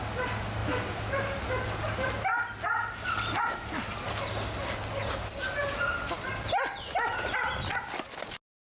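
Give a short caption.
Boar-hunting dogs barking and yelping in short, repeated calls.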